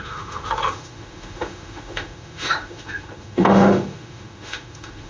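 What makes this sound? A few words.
glassware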